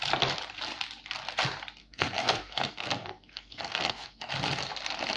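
Plastic courier mailer bag crinkling and rustling as it is handled and cut open with scissors, in an irregular run of crackles and snips.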